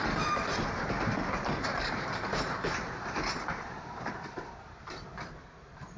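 Vintage passenger coaches of a steam-hauled tourist train rolling past, their wheels clattering over the rail joints in quick irregular clacks. The clatter fades over the last few seconds as the last coach moves away.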